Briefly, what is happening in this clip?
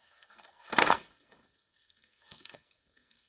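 Machete blade chopping into bamboo poles.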